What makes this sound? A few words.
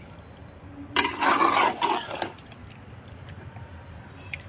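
stirring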